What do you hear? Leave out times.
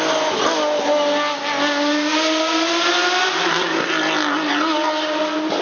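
Single-seater hill-climb race cars driving hard through a bend, their engines revving high and dropping again and again as they accelerate and shift gear. The sound breaks off abruptly a few times as one car's run gives way to the next.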